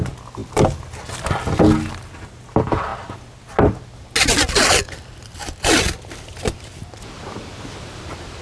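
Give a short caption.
Footsteps on dry leaves and gravel while old wooden deck boards are pulled up, carried and dropped onto a stack. There are irregular sharp wooden knocks and clatters, and a couple of longer scraping swishes.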